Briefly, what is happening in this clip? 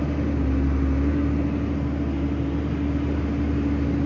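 Komatsu PC130 excavator running at high revs, with a strong low rumble and a steady whine held for most of the time.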